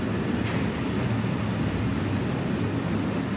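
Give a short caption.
A freight train of bogie tank wagons rolling steadily past on the near track: a continuous rumble of wheels on the rails.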